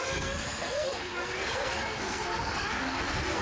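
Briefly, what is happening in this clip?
Several nitro RC off-road race cars running together, their small two-stroke glow engines revving up and down in overlapping high-pitched whines.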